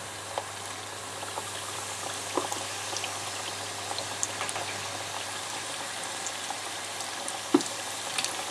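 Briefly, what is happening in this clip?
Breaded chicken drumsticks frying in a pan of hot oil: a steady sizzle full of crackles and pops.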